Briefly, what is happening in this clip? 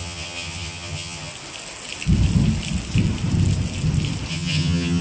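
Steady rain falling.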